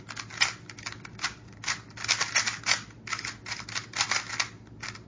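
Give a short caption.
Rapid clicking and clacking of a 3x3 Rubik's-style puzzle cube being turned fast in a speed-solve. The clicks come in quick flurries with short pauses between them.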